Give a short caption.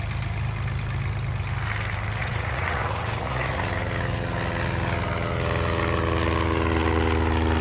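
Single-engine light aircraft piston engines and propellers idling as they taxi past. First a Stinson 108 Voyager goes by close, its tone shifting in sweeping arcs as it passes. Later a Christen A-1 Husky's engine takes over.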